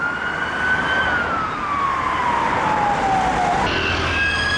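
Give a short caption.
Emergency vehicle sirens: a fire engine's siren wails.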